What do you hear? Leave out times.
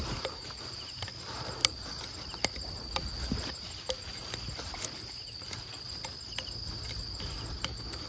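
Insects shrilling in one steady high drone.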